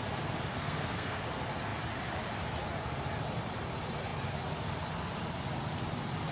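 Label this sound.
insects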